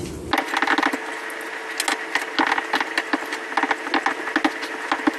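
Wooden spoon stirring flour and cornmeal into wet cookie dough in a bowl: faint, irregular taps and scrapes of the spoon against the bowl.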